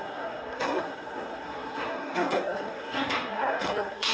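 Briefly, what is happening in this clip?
Bench drill press motor running with a steady hum while the bit drills into a cast metal water-pump housing held by hand, with several short scraping bursts as the bit bites.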